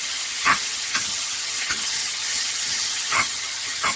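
Kimchi, onion and ham sizzling as they are stir-fried in a coated wok, with a silicone spatula scraping and tossing the food several times.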